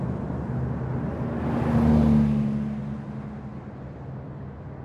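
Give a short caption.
Fast traffic on a trunk road: vehicles passing at speed.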